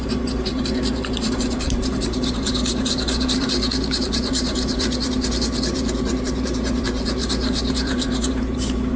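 A coin scratching the coating off a scratch-off lottery ticket: faint, rapid scraping strokes, over a low steady hum.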